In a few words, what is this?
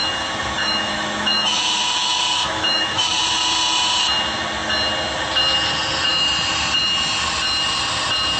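model train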